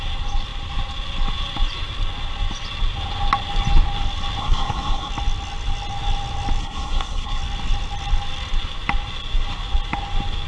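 Riding noise from a bicycle: wind rumbling on the handlebar camera's microphone and tyres rolling over stone paving. Sharp clicks or knocks come about three and a half seconds in and again near the end.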